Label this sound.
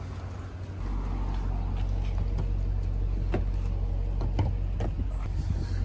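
handling noise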